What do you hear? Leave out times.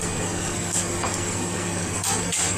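Metal tongs clicking and scraping against a wire mesh roasting basket over a gas burner: a scattering of short sharp clicks.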